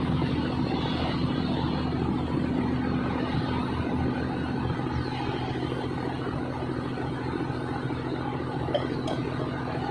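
Diesel engine of a railway track-maintenance train running steadily as the train of track machines rolls slowly past. One short knock about eight and a half seconds in.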